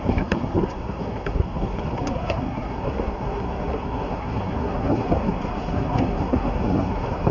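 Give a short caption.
Steady wind and road noise from a vehicle rolling along at cycling pace, with a few sharp clicks.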